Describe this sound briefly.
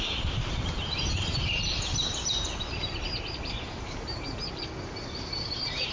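Small birds chirping and singing continuously.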